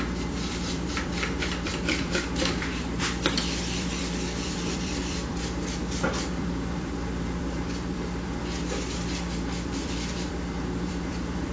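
Paintbrush dabbing and working paint on a plastic palette: clusters of faint scratchy taps and brushing, over a steady low hum.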